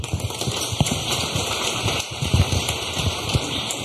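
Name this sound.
applause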